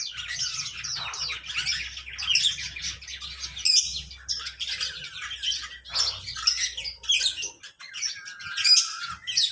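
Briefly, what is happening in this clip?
Many cage birds of mixed species in an aviary chirping, twittering and squawking together in dense overlapping chatter.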